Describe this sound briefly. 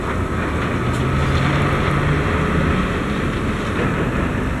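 Diesel engine of a Tatra 815 dump truck running as the truck drives slowly, its note rising and falling, mixed with a wheel loader's engine.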